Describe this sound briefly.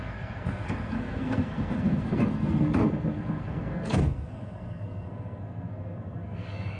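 Stopped train's steady low hum.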